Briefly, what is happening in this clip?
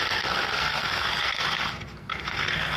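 Mamod SL1 16mm-scale live-steam locomotive running free on blocks: a rapid, hissing chuff of steam exhaust from its oscillating cylinders.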